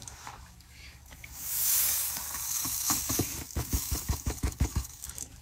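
Fine glitter sprinkled by hand onto a glued paper journal cover, a soft hiss of falling grains about one and a half seconds in. Then a quick run of about ten soft low taps as the cover is knocked over a metal tray to shake the loose glitter off.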